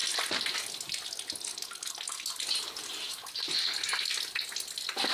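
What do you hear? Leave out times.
Water running, a steady hiss with scattered small knocks and clicks.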